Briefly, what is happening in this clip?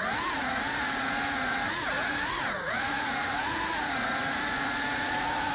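Loud whine of the GEPRC CineLog 35 FPV cinewhoop drone's motors and propellers in flight.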